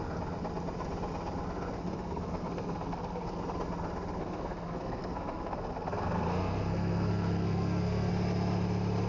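Large scooter's engine running while riding along a street, with road noise. The engine note is uneven at first, then grows louder and steady about six and a half seconds in.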